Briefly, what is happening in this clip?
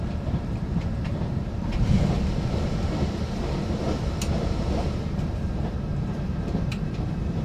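Inside the cabin of a JR Shikoku 2000 series diesel railcar running at speed: a steady low rumble of the diesel engines and wheels on the rails.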